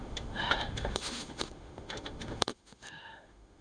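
Irregular metallic clicks and knocks from a jack being worked to raise the car's front wishbone, with one sharp click about two-thirds of the way through.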